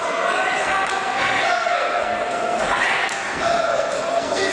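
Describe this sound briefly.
Gloved punches and kicks landing with dull thuds during a kickboxing bout, over shouting voices echoing in a large sports hall.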